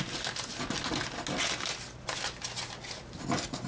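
Paper banknotes rustling and crinkling as a handful of $2 and $1 bills is gathered and squared up by hand, a quick run of crisp rustles.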